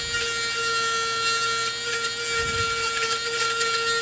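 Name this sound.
electric motor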